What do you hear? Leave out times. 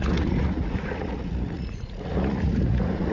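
Mountain bike riding down dirt singletrack: wind buffeting the action camera's microphone over the rumble of knobby tyres on dirt, with scattered sharp clicks and rattles.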